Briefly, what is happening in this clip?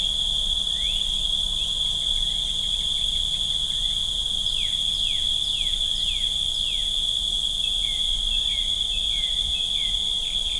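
A chorus of crickets shrilling steadily on one high pitch.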